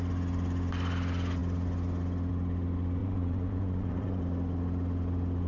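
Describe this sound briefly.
Small two-seat helicopter in flight heard from inside the cabin: a steady low drone of engine and rotor with a constant hum.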